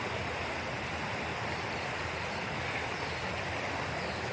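Steady rush of a shallow, rocky stream flowing over stones, an even low hiss with no breaks.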